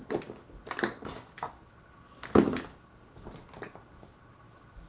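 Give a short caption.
Bottles and containers being picked up and set down on a table: a series of irregular knocks and clicks.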